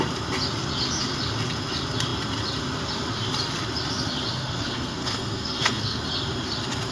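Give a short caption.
Water simmering in a stainless steel pot around a ladle with a poaching egg.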